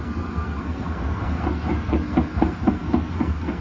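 Bosch Serie 8 front-loading washing machine in its rinse, the drum turning through water with a steady hum and hiss. From about one and a half seconds in comes a rhythmic pulsing, about four beats a second.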